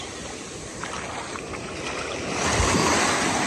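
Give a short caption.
Baltic Sea waves breaking on the shore.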